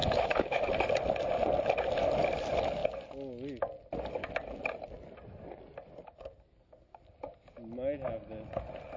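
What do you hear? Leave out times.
Mountain bike riding down a loose, rocky trail, heard from a camera mounted on the bike: steady crunch of tyres over rock, rattling of the bike and rushing wind noise.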